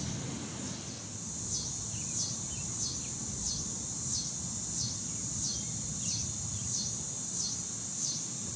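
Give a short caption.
A chorus of insects.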